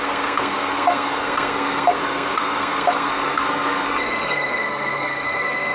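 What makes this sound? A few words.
microwave oven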